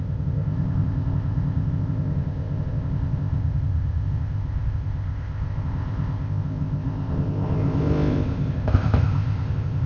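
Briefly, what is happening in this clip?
Mansory G900's 4.0-litre V8 heard from inside the cabin while driving, its engine note rising and falling as the driver accelerates and shifts.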